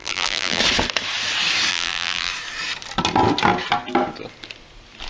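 Foam packing inserts and a cardboard box being handled as the packing is pulled out: a long rustling scrape, then several sharper scrapes and knocks.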